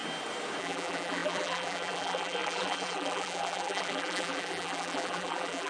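Indoor market hall ambience: a steady wash of echoing background noise with the murmur of shoppers' voices and a faint, steady high tone.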